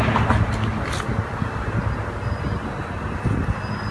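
Low, uneven outdoor rumble, mostly deep bass, with no clear single event.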